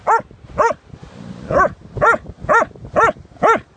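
A dog barking in short, high, repeated barks, about two a second, with a brief pause after the first two. It is barking down into a hole it has dug in beach sand, after a crab hiding there.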